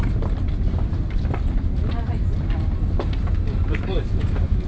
淡水區新生里, New Taipei City - Sitting on the river bank
Sitting on the river bank, Ambient sound, Footsteps